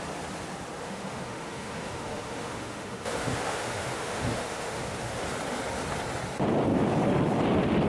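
Wind buffeting the microphone and water rushing past the hull of a sailboat under way, with no engine heard. The sound changes abruptly twice, about a third and two-thirds of the way through, growing louder at each change.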